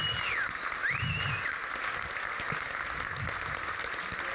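Audience applauding. Two whistles rise, hold and fall within the first two seconds, and the clapping thins out slightly towards the end.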